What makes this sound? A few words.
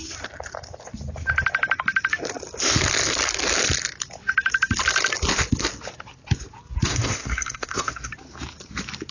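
handling noise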